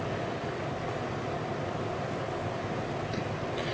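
Steady, even background hiss with no distinct events: room tone.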